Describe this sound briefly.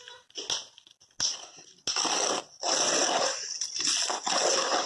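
A small hammer strikes stones in sharp, irregular taps as the stone is chipped.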